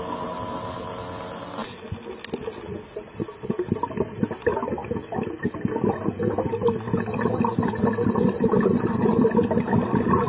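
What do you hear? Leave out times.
Underwater bubbling and rushing water, loud and churning.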